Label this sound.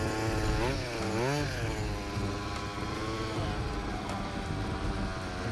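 motorcycle engine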